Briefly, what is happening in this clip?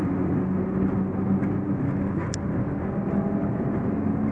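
Seat Ibiza TDI's turbodiesel engine heard from inside the cabin on track, its pitch rising as it accelerates.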